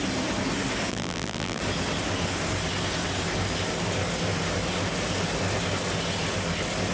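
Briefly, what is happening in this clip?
Big-block Chevrolet 572 cubic-inch V8 idling steadily on an engine dyno, holding an even speed with no revving.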